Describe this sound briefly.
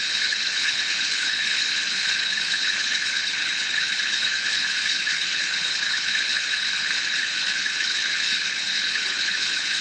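Rig-moving trucks and their winches running under load as a drilling-rig draworks is lowered: a steady high-pitched whine over a constant hiss, with a few faint knocks.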